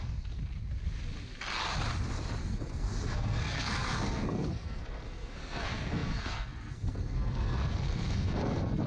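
Wind buffeting the microphone in a low rumble as a skier descends. About every two seconds the hiss of ski edges scraping across packed snow swells on each turn.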